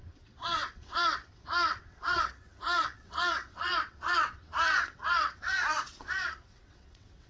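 A crow cawing about a dozen times in a steady series, roughly two harsh caws a second, then stopping.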